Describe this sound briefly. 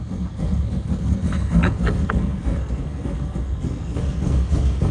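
Stripped race car's engine revving hard several times, its pitch climbing and dropping. It fades as the car drives off across the lot.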